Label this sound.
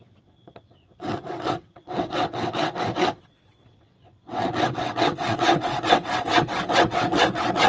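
handsaw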